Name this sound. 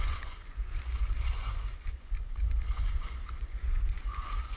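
skis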